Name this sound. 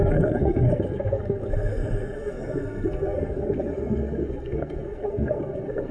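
scuba regulator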